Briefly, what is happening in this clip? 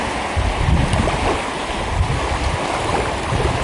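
Small waves washing up on a sandy shore, with wind gusting on the microphone in low rumbles.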